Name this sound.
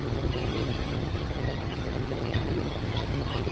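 pheasant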